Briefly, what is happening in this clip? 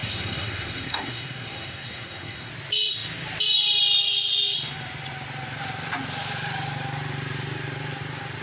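Kubota tractor's diesel engine running steadily at idle.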